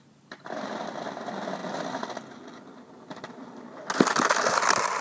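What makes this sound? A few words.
waveboard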